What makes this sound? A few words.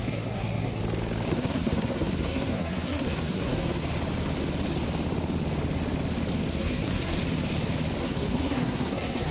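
helicopter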